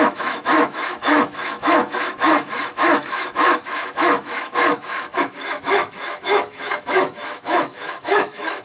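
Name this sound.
hand saw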